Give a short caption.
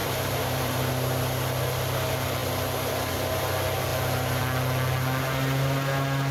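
OV-10D+ Bronco's Garrett T76 turboprop running on the ground during an engine trim run.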